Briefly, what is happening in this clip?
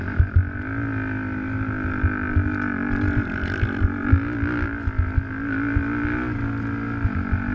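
Sport quad's engine running hard at high revs under the rider.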